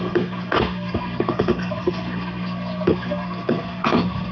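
Fingerboard with a wooden deck and bearing wheels clacking and tapping on a plastic-covered table during flip-trick attempts: a string of sharp, irregular taps, the loudest about four seconds in, over a steady low hum.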